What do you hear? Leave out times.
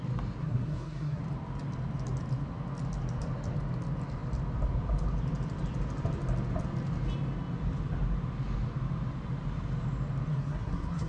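Steady low background hum with a faint steady tone, and clusters of light scratching from a ballpoint pen writing on notebook paper now and then.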